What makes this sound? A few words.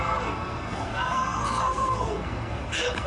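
clapping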